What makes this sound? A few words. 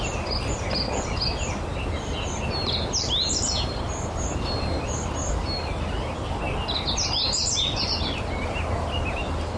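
bird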